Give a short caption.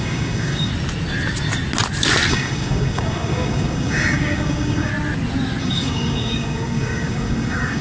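Crows cawing repeatedly.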